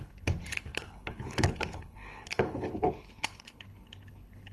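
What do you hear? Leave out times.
Toy cars and their plastic and cardboard packaging being handled.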